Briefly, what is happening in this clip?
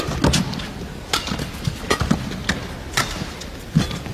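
Badminton rally: a feathered shuttlecock struck back and forth with rackets in sharp, irregularly spaced hits, mixed with the players' footfalls on the court.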